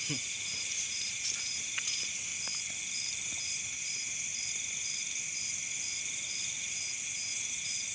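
Night chorus of crickets and other insects: a steady high trilling, with one insect chirping about twice a second.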